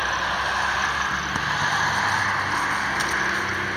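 A car passing on a road, its tyre and engine noise swelling to a peak midway and easing off again.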